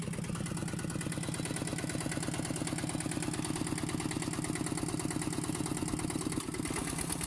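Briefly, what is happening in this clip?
A two-wheel walking tractor's single-cylinder diesel engine running steadily.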